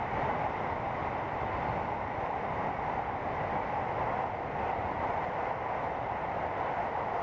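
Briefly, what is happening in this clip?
Running noise heard inside the motor car of a JR West 521 series electric train (Mitsubishi IGBT VVVF drive) travelling at a steady speed: an even rumble of wheels on rail with a faint steady whine above it.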